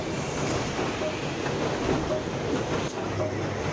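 Robotic packaging-line machinery running: conveyors, robot arms and rollers give a steady clattering din, with a short tone repeating about once a second and a couple of sharper clacks.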